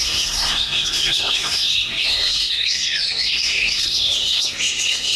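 Oriental magpie-robins (kacer) singing, many rapid whistled and chirping phrases overlapping without a break.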